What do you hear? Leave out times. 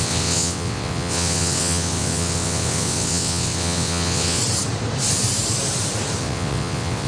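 Assembly hall noise.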